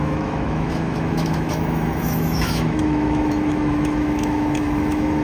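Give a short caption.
Outboard motor running at low speed as the skiff is powered up onto its trailer.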